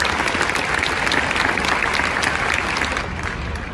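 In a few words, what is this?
crowd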